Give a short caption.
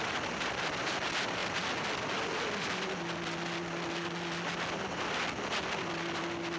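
Heavy wind rushing over the microphone of a motorcycle cruising at steady speed, with the engine's hum heard faintly at a steady pitch in short spells.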